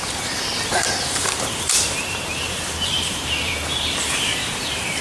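Two sharp clicks, the second near the middle and the loudest sound here, then faint wavering chirps of songbirds in the woods.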